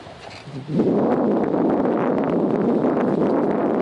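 Off-road vehicle driving along a dirt trail, with a loud, steady rush of wind and running noise on the microphone that sets in about a second in.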